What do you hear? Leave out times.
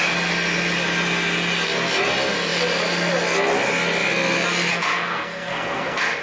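Two-axis CNC wood lathe turning a wooden furniture leg: steady motor hum under the rasping of the cutting tool shaving the spinning blank.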